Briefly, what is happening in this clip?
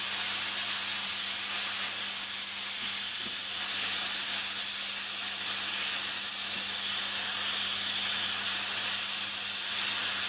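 Steady hiss of hot air blowing from a GEP-2 hot-air plastic welding gun, with a low steady hum underneath.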